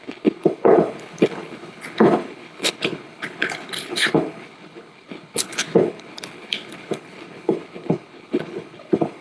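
A spatula stirring thick, partly set play-clay dough in a glass mason jar: irregular scrapes, short knocks and soft squelches. The dough has begun to solidify but is still partly runny.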